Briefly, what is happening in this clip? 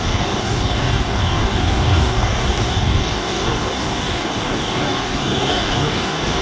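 Steady rush of air over the canopy inside the cockpit of an Alisport Silent-in motorglider in gliding flight, with a low, unsteady rumble and faint high whistling tones.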